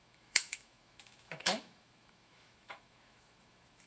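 Flush cutters snipping off the excess of a plastic cross-shaped servo arm: a sharp snap about half a second in, followed by a smaller click. A brief clatter comes a second later, with a faint click near the end.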